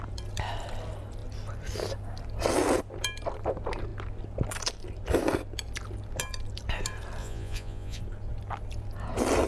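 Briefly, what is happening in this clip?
Close-up eating sounds of spicy instant noodles: wet chewing, lip smacks and irregular short slurps, with occasional chopstick clinks on a glass plate, over a steady low hum.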